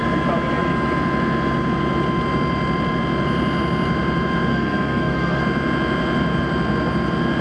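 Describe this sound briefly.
Electric locomotive running along the line, heard from its cab: a steady rumble of wheels and running gear with a whine of several tones that creeps slowly up in pitch.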